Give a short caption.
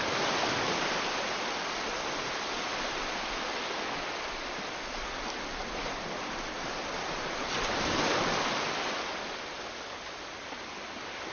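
Open-sea waves washing, with wind on the microphone.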